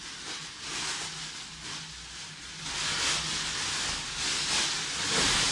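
Foil emergency space blanket crinkling and rustling as it is unfolded and shaken out, louder in the second half.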